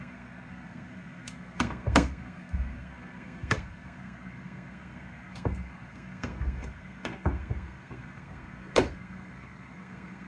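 A cat toy and its over-the-door hanger knocking and rattling against a door as cats bat at it. There are about nine irregular sharp knocks, the loudest about two seconds in and again later on.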